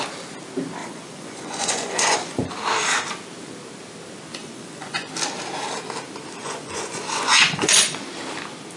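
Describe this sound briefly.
Hand-handling of small hard parts: irregular scraping and rubbing with light clinks while working at a part that is stuck.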